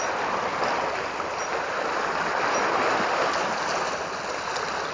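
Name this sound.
waves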